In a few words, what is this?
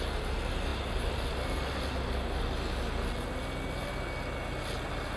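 truck engine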